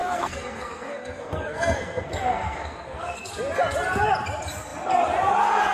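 Live basketball game sound on an indoor court: a ball dribbling, with players' shouts echoing in the gym. Crowd noise swells about five seconds in.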